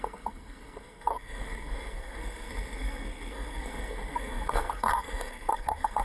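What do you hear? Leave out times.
Snowboard sliding down a groomed snow slope.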